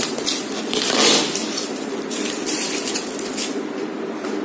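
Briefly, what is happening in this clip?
Plastic wrapping on a rolled mattress crinkling and tearing as it is slit open with a box cutter and pulled by hand.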